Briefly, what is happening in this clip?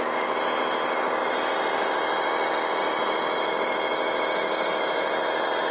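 Radio-controlled scale model heavy-haul truck driving slowly, with a steady engine-like drone and whine throughout.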